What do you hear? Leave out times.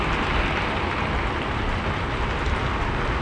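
Steady rain falling on a rooftop.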